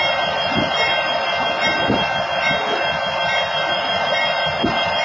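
Steady noise from a stopped freight train standing on the track, with two short sharp knocks, one a little over one and a half seconds in and a louder one about four and a half seconds in.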